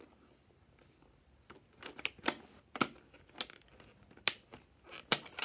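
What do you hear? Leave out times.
Hard plastic toy containers handled and opened by hand.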